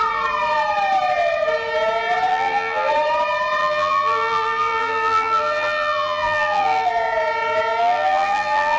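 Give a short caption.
Two fire engine sirens sounding at once.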